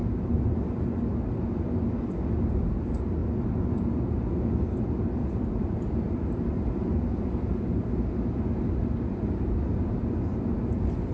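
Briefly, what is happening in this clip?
Steady low rumble of road and engine noise inside a Hyundai Venue's cabin while cruising on an expressway.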